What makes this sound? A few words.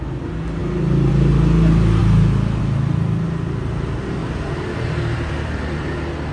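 road traffic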